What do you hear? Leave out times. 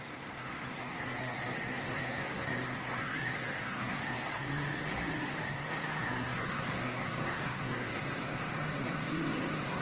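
Engine of a portable bandsaw sawmill running steadily under load as the band blade saws boards from a cedar cant.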